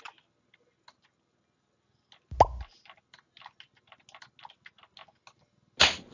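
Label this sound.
chat notification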